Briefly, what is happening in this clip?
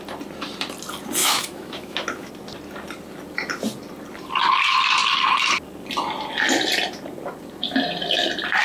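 A person eating close to the microphone: bites and chewing with short clicks of chopsticks and dishes.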